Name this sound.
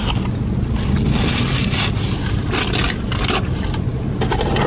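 cardboard box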